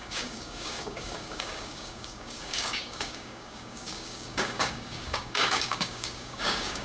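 Scattered knocks and bumps of people moving about in a small room. The loudest is a sharp knock about five and a half seconds in, followed by a quick run of lighter clicks.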